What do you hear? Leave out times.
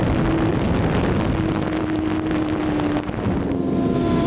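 Quadcopter drone's motors and propellers humming with a wavering pitch, heard from the onboard camera, under heavy wind buffeting on the microphone.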